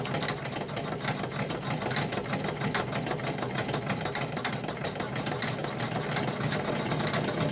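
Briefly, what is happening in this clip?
Weeden No. 34 toy steam engine running fast, a rapid, even clatter of its moving parts and the belts and line shaft of a tin toy workshop it drives.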